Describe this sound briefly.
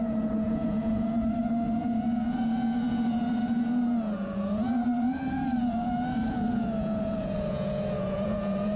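FPV racing quadcopter's four brushless motors (T-Motor F40 II, 2600kv, on KISS ESCs) whining in flight, the pitch swinging up and down with the throttle.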